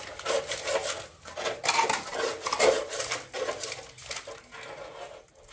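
Irregular rasping and scraping strokes of rubbing against a mud-plastered block wall, as mud is worked over the blocks by hand.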